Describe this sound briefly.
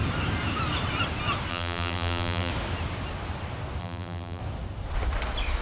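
Outdoor ambience of birds chirping over a steady low rumble.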